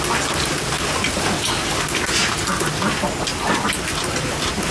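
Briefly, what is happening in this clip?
Irregular light clicks and taps from hand work at a table.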